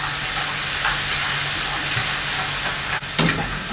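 Chicken pieces sizzling in a hot frying pan as they are stirred and sautéed with a utensil, with a few quick scrapes of the utensil against the pan about three and a half seconds in.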